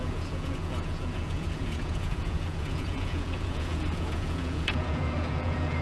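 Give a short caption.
John Deere 7700 tractor's diesel engine running steadily, heard from inside the cab, with a Loftness stalk shredder running behind it through cornstalks.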